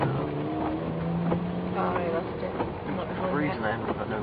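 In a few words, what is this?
car engine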